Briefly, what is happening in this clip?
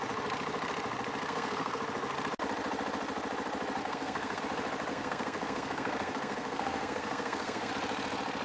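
ATV engines running: a steady engine hum with changing revs as a quad churns through a muddy bog.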